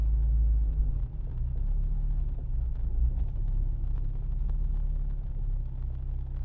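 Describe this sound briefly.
Car engine running, heard from inside the cabin as the car is driven.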